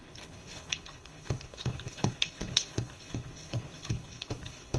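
Fingers pressing shortcrust dough against a disposable aluminium foil pie tin: a run of short taps and crinkles from the foil, two or three a second after a single one about a second in.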